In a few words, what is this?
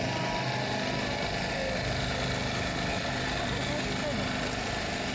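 crowd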